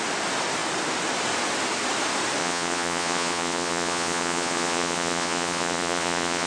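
Loud, steady rush of the Aare river's whitewater surging through the narrow limestone gorge just below the walkway.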